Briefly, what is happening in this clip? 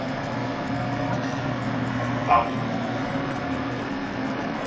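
Steady hiss and hum of a pot of water at a rolling boil on a high flame.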